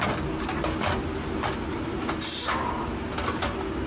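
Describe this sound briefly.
Clicks and knocks of a portable butane gas stove and its hard carry case being handled, in scattered taps.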